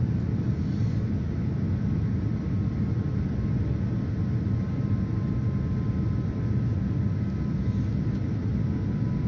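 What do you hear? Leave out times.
Steady in-flight cabin noise of a Boeing 787-9 airliner heard from a window seat over the wing: an even, low rush of airflow and engine noise, with a few faint steady tones above it.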